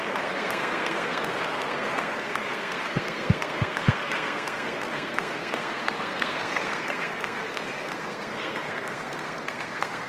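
Audience applauding at the end of a lecture, a steady even clapping that slowly dies down. A few short low thumps come about three and a half seconds in.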